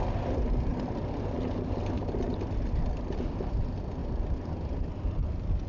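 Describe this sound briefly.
Mountain bike riding a dirt forest trail, heard from the rider's own camera: a steady low rumble of rolling tyres and riding noise.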